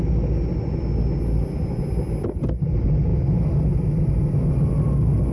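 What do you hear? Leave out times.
Model jet turbine engine taken from an RC plane, running kerosene, with a steady high whine.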